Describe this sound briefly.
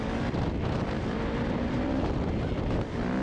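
Kawasaki KX450 single-cylinder four-stroke dirt bike engine accelerating hard, its pitch climbing and dropping back several times as it shifts up through the gears, with wind noise on the microphone.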